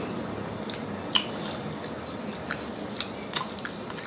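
A person chewing a mouthful of food, with a few short, soft clicks and smacks.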